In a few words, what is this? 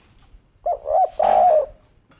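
dove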